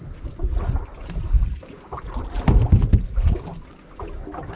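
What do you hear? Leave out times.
Wind and water noise around a small fishing boat, with a few knocks and thumps.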